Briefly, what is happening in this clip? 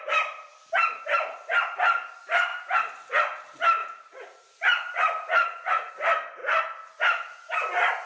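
Rough collie barking at a radio-controlled toy car.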